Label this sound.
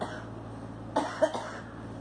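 cough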